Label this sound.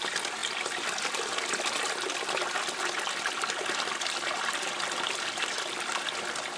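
pouring water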